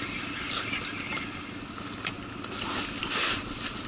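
Hooked young taimen splashing at the water's surface beside an inflatable boat: a couple of sharp knocks and one larger splash about three and a half seconds in, over a steady low hiss.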